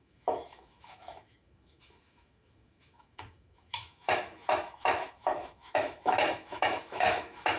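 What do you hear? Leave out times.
Wooden rolling pin rolled back and forth over dough on a wooden board.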